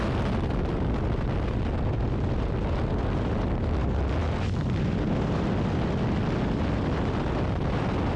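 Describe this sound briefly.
Loud, steady rush of freefall wind buffeting a skydiver's helmet-camera microphone. It begins with the wind at the jump plane's open door.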